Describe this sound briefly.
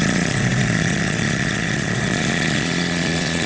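Engine and propeller of a radio-controlled scale Piper Cub model throttling up for takeoff.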